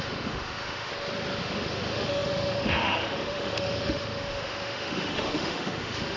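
Husqvarna enduro motorcycle engine running at a steady pitch under way, with wind buffeting the microphone and scattered knocks from the bike over rough ground. A short higher-pitched sound cuts in about two and a half seconds in.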